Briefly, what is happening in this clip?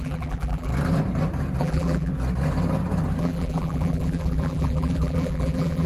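Dirt-track race car engine running at a steady idle.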